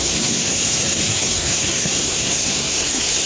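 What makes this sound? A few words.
rain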